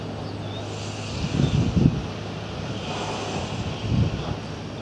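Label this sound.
wind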